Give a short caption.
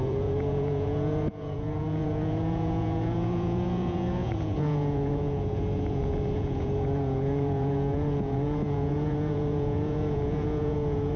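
ATV engine running under way, loud and steady, its pitch drifting gently up and down.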